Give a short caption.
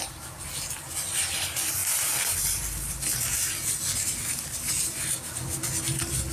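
Nylon shell fabric of a thin down jacket rustling and crinkling in irregular bursts as it is handled.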